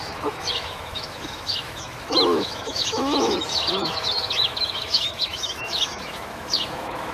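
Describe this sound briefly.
Birds chirping and singing steadily in the background, many quick high chirps.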